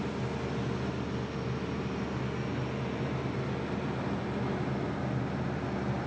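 Truck-mounted crane's engine running steadily, a low hum with an even rushing noise over it.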